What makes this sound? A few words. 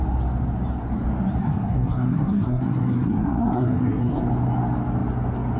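engine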